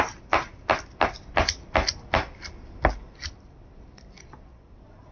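A spoon scraping the flesh of a wolf-herring fillet on a wooden cutting board in quick, even strokes, about three a second. The strokes stop a little over three seconds in, with a few fainter ones after. The raw fish meat is being scraped off the skin and bones for fish balls.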